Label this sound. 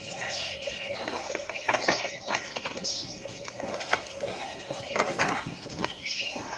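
hand milking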